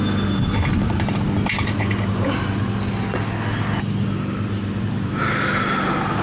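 Scattered faint clicks and small taps of hands working a tire pressure (TPMS) sensor and its metal valve stem loose inside an alloy wheel, over a steady low hum.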